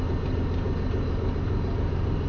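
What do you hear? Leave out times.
A fishing trawler's inboard diesel engine running steadily under way, heard from on board as a loud, constant low drone.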